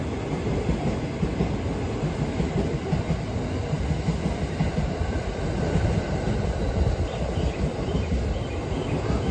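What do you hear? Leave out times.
Stainless-steel JR electric multiple unit in blue-and-cream Yokosuka Line stripes running through the platform.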